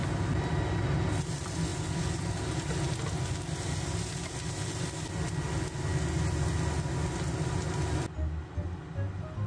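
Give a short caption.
Chopped onion and garlic frying in oil in a nonstick pan, stirred with a spatula.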